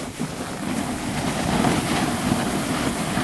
Snowboard Slide Loop Mono 01
Snowboard - Loop.
Other Snowboard loops:
Gear: Tascam DR-05.
snow, gliding, sliding, slide, loop, winter, ice, winter-sport, glide, field-recording, snowboard